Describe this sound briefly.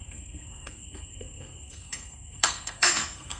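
Eating at a table: small clicks of a fork and bamboo skewers on plates.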